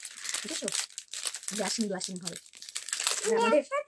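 Plastic chocolate wrapper crinkling in several bursts as it is handled and pulled at, with short bits of a child's and a woman's voice between.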